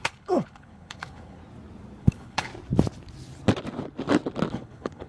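A rapid, irregular series of sharp knocks and thuds from a handheld camera being jostled during a scuffle, with a short sound falling in pitch about half a second in. It cuts off abruptly near the end.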